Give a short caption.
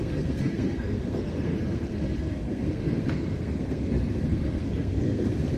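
Freight train of gondola cars rolling past at a steady speed: a continuous low rumble of steel wheels on rail, with a few faint clicks.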